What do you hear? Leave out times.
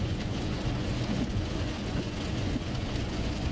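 Low wind rumble on the microphone.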